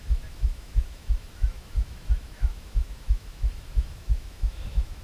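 Muffled low thumps, even and regular at about three a second, picked up by an action camera on a mountain bike being pedalled along a dirt trail, over a faint hiss.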